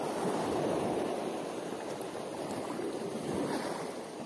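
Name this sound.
sea waves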